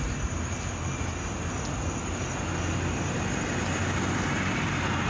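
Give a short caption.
Road traffic noise.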